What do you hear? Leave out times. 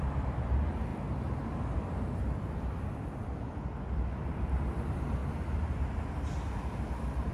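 Steady, dense traffic on a wide multi-lane city avenue, with cars, vans and buses passing.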